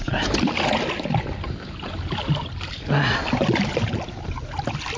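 Seawater sloshing and splashing irregularly around a drifting personal watercraft in two main surges, with a few small knocks.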